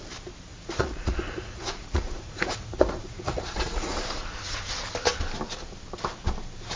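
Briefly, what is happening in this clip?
Soft rustling and scattered light taps of a folded paper towel being pressed and dabbed onto a wooden wing with gloved hands, blotting up excess glue from the joint, over a faint low hum.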